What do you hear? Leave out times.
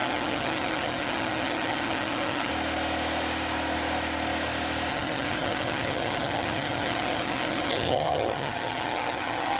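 Portable gasoline generator's engine running steadily at a constant speed.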